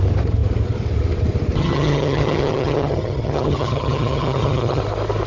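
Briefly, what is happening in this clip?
Motorcycle engine running steadily while riding.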